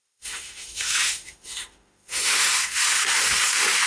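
Dry banana leaves crinkling and crumpling as they are handled and stuffed in as bee smoker fuel: two short rustles, then a longer crackling rustle through the second half.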